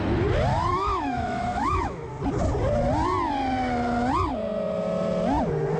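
FPV quadcopter's four brushless motors (Hypetrain 2207, 2450 kV) spinning 5-inch props, recorded by the drone's onboard camera: a high motor whine that climbs and drops with throttle punches, about six rising-and-falling surges.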